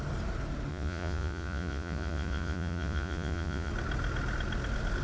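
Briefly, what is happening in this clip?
Land Rover Discovery 4WD engine running steadily as the vehicle drives slowly along a dirt track, with a steady high whine over the low rumble.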